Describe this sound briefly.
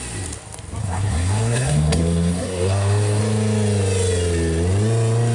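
Off-road 4x4's engine revving hard as the vehicle works through deep mud.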